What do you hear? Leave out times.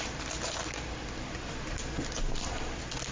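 Foil wrappers of Panini Certified Football card packs being torn open and crinkled by hand, in irregular bursts of crackling with quieter gaps between.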